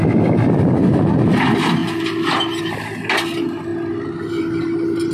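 Backhoe loader and tractor engines running as a bucketload of soil pours into a steel tractor trolley, then a few sharp metallic clanks from the bucket over the next couple of seconds, with a steady engine hum underneath.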